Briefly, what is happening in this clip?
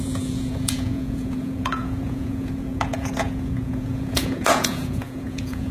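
Electric nail drill buffing a fingernail.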